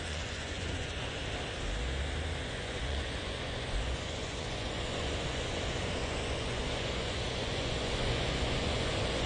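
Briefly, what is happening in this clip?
Outdoor wind rumbling on the microphone over a steady engine drone.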